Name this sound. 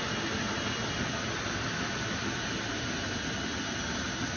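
power drill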